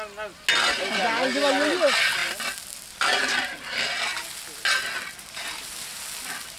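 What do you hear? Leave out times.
Vegetable pieces frying in oil in a large cast-iron karahi, sizzling as they are stirred and scraped with a long-handled metal spatula.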